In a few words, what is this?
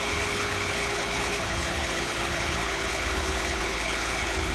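car engine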